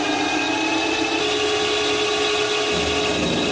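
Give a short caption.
Precision Matthews PM-727V benchtop milling machine drilling into a small metal bracket.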